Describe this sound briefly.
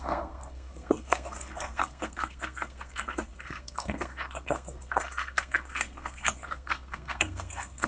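Close-miked chewing and biting of croaker dishes: many wet, sticky mouth clicks.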